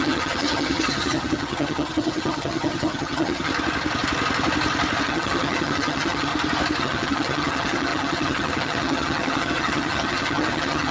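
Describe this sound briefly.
Stationary engine running steadily, driving a belt-driven table circular saw. The blade rips a mahogany board into planks, and its cutting hiss swells and fades as the board is fed through.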